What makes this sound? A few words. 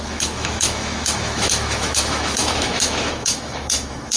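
screwdriver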